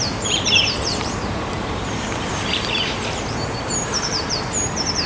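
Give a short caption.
Small songbirds calling: short high whistles that slide downward, in quick runs of several at a time, with scattered chirps, over a steady low background rumble.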